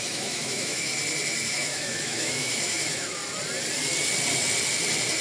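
Small electric motor of a Meccano crawler tractor model whining steadily through its gearbox, with gears whirring. The whine's pitch sags twice near the middle, the second dip deeper, before settling back to its steady note.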